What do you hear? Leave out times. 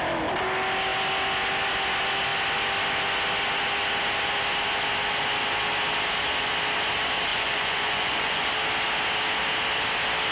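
Hennessey Venom GT's twin-turbo V8 at full throttle, heard from inside the cabin.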